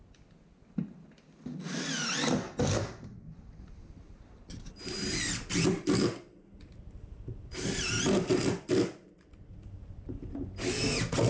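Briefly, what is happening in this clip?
Power drill driving star-head flooring screws into cement backer board.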